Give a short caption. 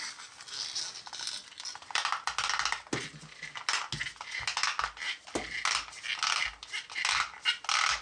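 Plastic parts of a hand-turned Play-Doh chip extruder clicking and scraping as it is put back together and twisted.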